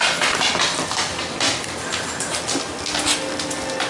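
Corgi's claws clicking on a tile floor as the dog runs, a quick irregular run of light clicks.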